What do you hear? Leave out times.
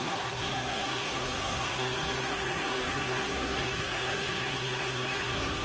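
Water cannon on an Isuzu water tanker truck spraying a powerful jet of water: a steady, loud rush of water over the constant hum of the truck's engine and pump. It starts abruptly.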